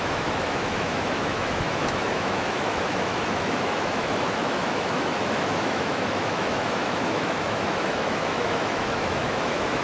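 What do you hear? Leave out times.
Steady rushing noise at an even level, with no distinct events in it.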